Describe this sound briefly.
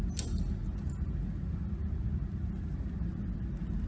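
Steady low rumble of running machinery, unchanging throughout.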